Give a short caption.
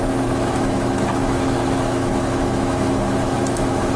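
A computer mouse clicking faintly a few times over a steady background hum with several constant pitches.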